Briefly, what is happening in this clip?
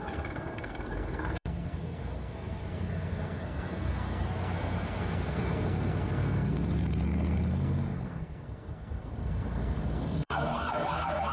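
Vintage cars driving past one after another, their engines running over road noise.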